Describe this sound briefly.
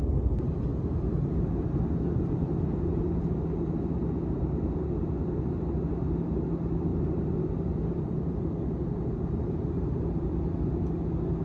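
Airbus A320 cabin noise on approach: the steady rush and rumble of its CFM56-5B engines and the airflow, heard from a window seat.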